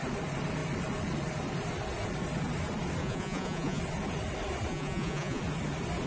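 Ghanta party din: many hand-held brass gongs and cymbals struck together with drums, heard as a loud, steady, unbroken wash of metallic noise.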